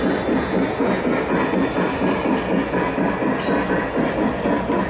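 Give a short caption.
Lionel Legacy 4-4-2 Atlantic O-gauge model train running with its freight cars rolling on the track.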